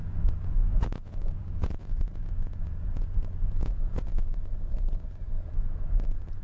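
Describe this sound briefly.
Claas and Fendt tractors pulling tillage implements across a field: a low, steady engine drone. Wind buffets the microphone, and there are scattered short ticks.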